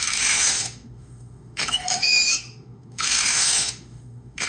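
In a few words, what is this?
toy car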